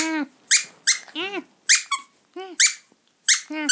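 A squeaky plush toy squeaked about six times in short high squeals, traded with a Cavalier King Charles Spaniel's short play whines that rise and fall in pitch, roughly one every second.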